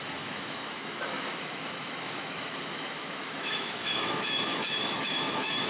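Steady steel-shop machinery noise. About three and a half seconds in, a shrill warning beeper from moving heavy equipment starts, sounding rapid short beeps at about two and a half a second.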